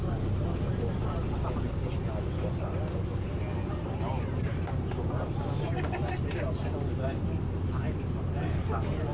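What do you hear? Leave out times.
Cummins diesel engine of a Volvo Olympian double-decker bus running with a steady low drone, heard from the upper deck.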